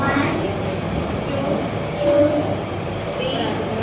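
A voice calling out a few short phrases over a steady background rumble of room noise.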